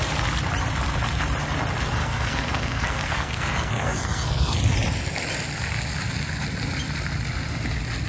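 Steady splashing and hiss of a garden fountain's jet falling into its pool, over low wind rumble on the microphone. The splashing eases a little after about halfway through.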